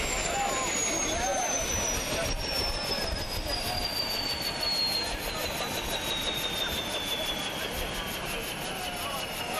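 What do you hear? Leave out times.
Light turbine helicopter on the ground with its rotor turning and a steady low rotor rumble.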